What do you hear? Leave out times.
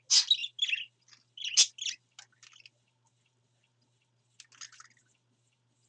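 Pet budgerigars chirping and chattering in quick runs of short, high chirps.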